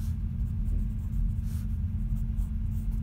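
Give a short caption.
Pencil scratching on sketchbook paper: short, quick drawing strokes at irregular intervals, over a steady low hum.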